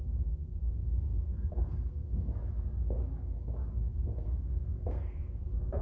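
Steady low room rumble, with a few faint knocks and rustles of handling and movement and one sharper click about five seconds in.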